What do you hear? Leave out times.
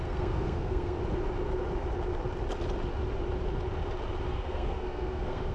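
Wind rushing over the microphone and road noise during a bicycle ride, loud and steady.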